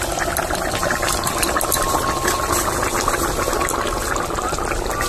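Doi aloo, potato curry in yogurt gravy, simmering in a pot: a steady soft hiss with many small scattered pops.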